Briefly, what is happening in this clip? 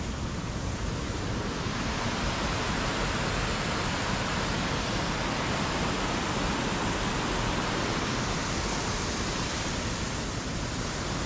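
Waterfall and river rapids rushing steadily below.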